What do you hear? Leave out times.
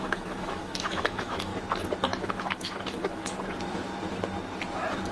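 Close-miked eating of ice cream: wet chewing and mouth clicks and smacks, many short clicks following each other through the whole stretch.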